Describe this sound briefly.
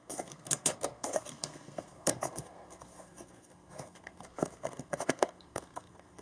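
A Norwegian Forest cat clawing and scraping at a cardboard printer box in rapid, scratchy bursts.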